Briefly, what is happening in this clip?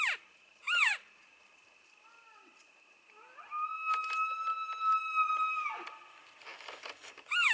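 Elk calling.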